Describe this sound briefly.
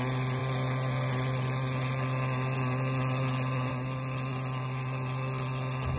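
Automatic wire-fed arc welding machine running a weld around a hydraulic cylinder rod's rod end: a steady electrical hum with a constant hiss over it.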